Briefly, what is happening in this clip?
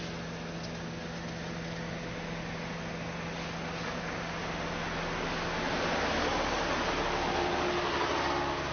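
Street traffic: about four cars pass by, each one swelling and fading, over a steady low engine hum.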